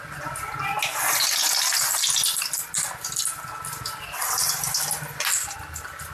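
Hot oil sizzling and crackling around balls of urad dal batter deep-frying in a kadhai, with many small pops. It swells louder about half a second in, then settles back to a gentler sizzle.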